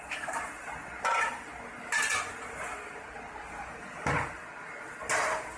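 Ceramic bowls and dishes clattering as they are set down and racked at a dishwashing station, about five sharp clinks and knocks over a steady hum of kitchen machinery.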